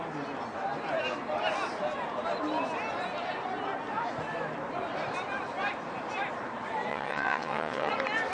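Overlapping voices of several people calling out and chattering at a distance, a steady babble with no clear words.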